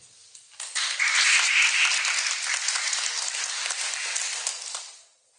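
Audience applauding, starting about half a second in, holding for about four seconds and dying away near the end.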